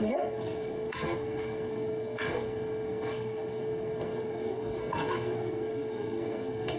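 Wooden spoon stirring a thick, creamy pasta in a metal skillet, knocking sharply against the pan a few times, about half a second, one and a half, nearly two and a half and five seconds in, with lighter scrapes and taps between. A steady hum runs underneath.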